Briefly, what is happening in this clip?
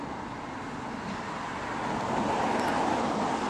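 Melbourne Metro Comeng suburban electric train approaching and running past on the track.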